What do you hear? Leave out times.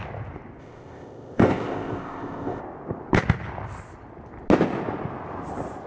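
Aerial shells from a Phantom X-9 Panoramic Finale firework cake bursting overhead.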